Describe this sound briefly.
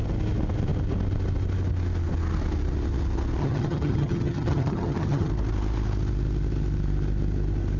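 Kawasaki ZX-10R inline-four sport bike engine running at speed, heard through a helmet-mounted camera with heavy wind rush.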